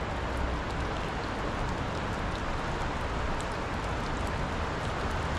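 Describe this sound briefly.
Steady rushing noise of the flooded Schuylkill River running high.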